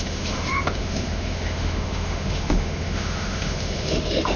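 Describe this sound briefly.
Water splashing and sloshing in a few short bursts.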